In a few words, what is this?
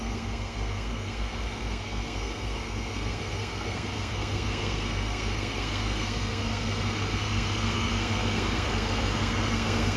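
train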